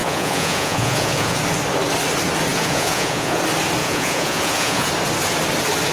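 Footsteps on the wet floor of a corrugated steel culvert, landing roughly every half second to second, over a steady rushing hiss that fills the tunnel.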